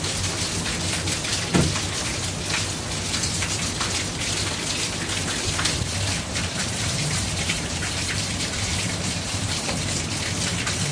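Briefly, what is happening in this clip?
Steady rain falling.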